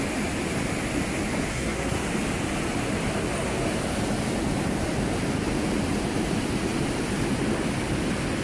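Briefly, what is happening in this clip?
Waterfall and stream water rushing in a steady noise.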